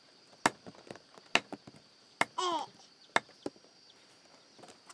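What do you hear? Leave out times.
Irregular sharp chops of a heavy cleaver cutting a roasted civet carcass through meat and bone onto a wooden chopping block, about a dozen blows.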